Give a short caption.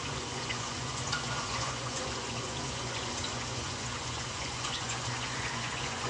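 Sweet potato chunks deep-frying in oil in a metal wok: a steady sizzle with scattered small pops.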